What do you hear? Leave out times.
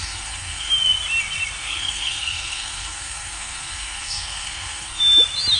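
Outdoor birdsong ambience of high chirps and short whistles over a steady hiss.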